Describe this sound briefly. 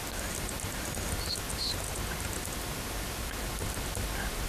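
Soft typing on a computer keyboard: scattered light key clicks at an uneven pace.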